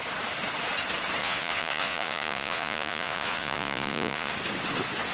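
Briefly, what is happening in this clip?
A diesel-hauled train of coal hopper wagons rolling past.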